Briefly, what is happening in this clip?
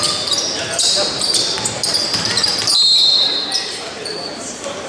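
Basketball game sounds echoing in a large hall: the ball bouncing, shoes on the court and players' and spectators' voices.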